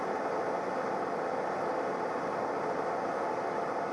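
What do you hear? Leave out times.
TOS SN63B lathe running under power, its gearbox giving a steady whine, while a carbide insert takes a turning cut on a steel hub.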